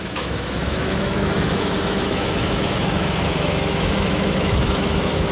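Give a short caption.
Small hatchback car engines running at low speed as the cars roll slowly past.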